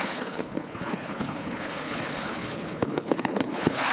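Fireworks display going off: a quick run of sharp bangs and pops about three seconds in, over a continuous hiss that swells near the start and again near the end.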